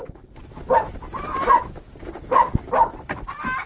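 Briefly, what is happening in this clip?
Chickens clucking.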